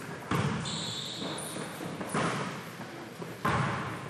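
Basketball bouncing on a gym floor: three loud thuds about a second and a half apart, each trailing off slowly in the hall.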